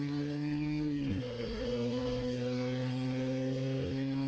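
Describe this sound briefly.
Honda B20 VTEC four-cylinder swap in a 1991 Civic EF hatchback at full throttle on a drag run. The engine note climbs through the gears, dropping in pitch at three quick upshifts.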